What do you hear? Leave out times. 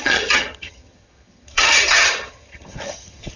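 Metal bicycle wheels and parts clattering and rattling as they are pulled from a tangled pile and rummaged through.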